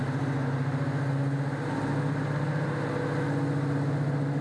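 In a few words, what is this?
diesel locomotive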